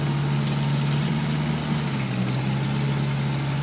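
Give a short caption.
1950 Ford 8N tractor's four-cylinder engine running steadily under load as it pulls a two-bottom plow, slowly fading as the tractor moves away.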